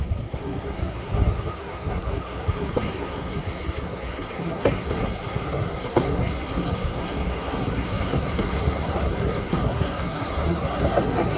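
LNER B1 steam locomotive No. 1264 approaching on the adjacent track, the train sound growing louder toward the end, with a few sharp clicks of wheels over rail joints.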